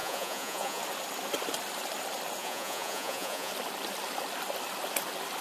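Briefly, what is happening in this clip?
Steady rushing of a river flowing close by.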